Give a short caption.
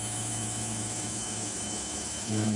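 Parkside PHD 170 D2 electric pressure washer running, its motor and pump humming steadily under the hiss of the high-pressure water jet striking concrete.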